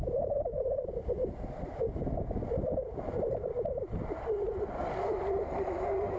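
Lada Niva's engine running as the 4x4 crawls down a steep dirt slope, its note wavering up and down and settling a little lower about four seconds in.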